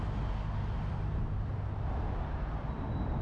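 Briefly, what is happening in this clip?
City street traffic noise: cars running past steadily.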